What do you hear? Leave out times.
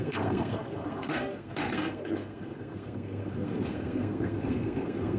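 Station platform sound.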